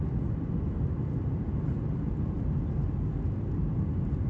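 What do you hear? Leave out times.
Steady low cabin roar inside a Boeing 737-900ER, heard from a window seat by the wing on approach with the flaps extended: engine and airflow noise that holds even throughout.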